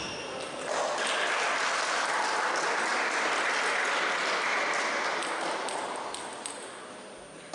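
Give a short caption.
Table tennis ball clicking sharply off the bats and table during a rally.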